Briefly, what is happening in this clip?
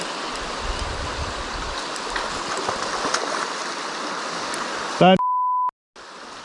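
Fast river water rushing steadily, with a few low bumps of wind or handling on the microphone.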